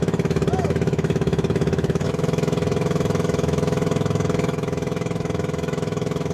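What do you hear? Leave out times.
Motor of a small outrigger fishing boat (bangka) running steadily at a constant speed.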